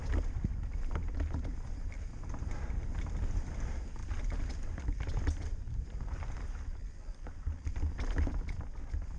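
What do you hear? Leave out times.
Wind buffeting a helmet-mounted camera's microphone on a fast mountain-bike descent, a loud, steady low rumble, with frequent knocks and rattles as the bike rolls over roots and rocks.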